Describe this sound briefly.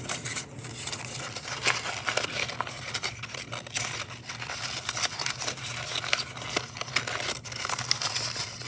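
Sheets of origami paper rustling and crinkling as hands fold, pinch and press the creases of a paper model, with a steady run of small crisp crackles.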